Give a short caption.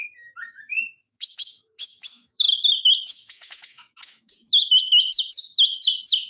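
White-rumped shama (murai batu) singing continuously, showing off a varied repertoire.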